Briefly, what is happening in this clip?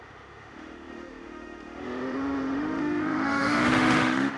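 Dirt bike engine being ridden on and off the throttle, its pitch repeatedly climbing and dropping back.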